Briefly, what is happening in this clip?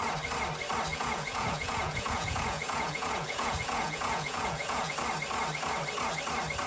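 Belarus MTZ-52 tractor's engine cold-starting in sub-zero temperatures. A brief cranking.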